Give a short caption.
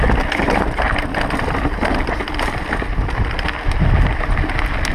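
Mountain bike descending a rough dirt singletrack: a continuous rattle and knocking of the bike and camera over the bumps, with wind buffeting the microphone.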